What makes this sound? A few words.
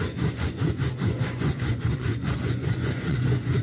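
rolling pin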